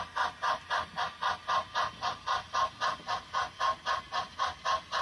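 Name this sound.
model train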